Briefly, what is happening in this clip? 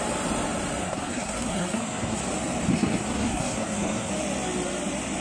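JCB 3DX backhoe loader's diesel engine working under load, revving up and easing back over and over as the machine drives and levels soil.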